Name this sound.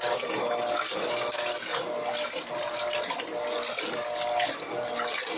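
washing machine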